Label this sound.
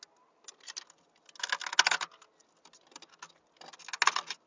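panel handling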